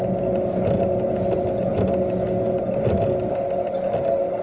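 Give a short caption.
Treadmill motor running with a steady whine.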